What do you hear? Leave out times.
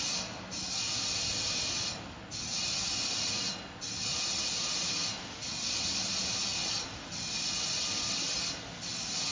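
Gas venting from the Terran 1 rocket on its pad while its cryogenic propellant tanks are topped off.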